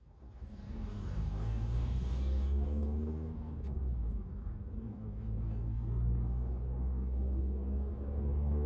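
2003 Daihatsu Sirion Rally II's 1.3-litre K3VE-2 twin-cam inline-four, its rear muffler bypassed, heard from inside the cabin while driving: a deep exhaust rumble that rises in pitch as the car accelerates, drops back, then climbs again near the end.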